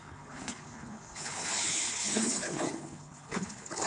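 A tub of water dumped over a person's head and body: a splashing rush lasting about a second and a half, beginning about one and a half seconds in. A knock follows near the end, with a steady low hum underneath.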